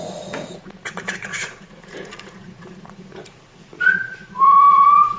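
Cockatiel chattering softly, then whistling: a short note about three and a half seconds in, followed by a louder, longer steady note and a higher note near the end.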